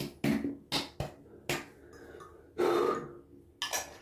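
Hand slapping and patting alcohol aftershave splash onto freshly shaved skin: about ten sharp slaps in uneven groups, with one longer, breathier sound about two and a half seconds in.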